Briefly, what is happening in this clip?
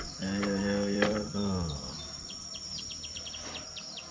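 A thin steady insect drone.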